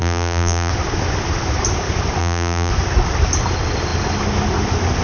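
Steady rush of running water with a low rumble underneath, and three short, high bird chips spread through it.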